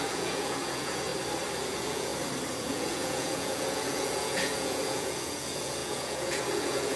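Heat cannon running steadily with a blower hum, warming the PVC stretch-ceiling film so it can be stretched into place. A few short sharp clicks come over it, the loudest near the end.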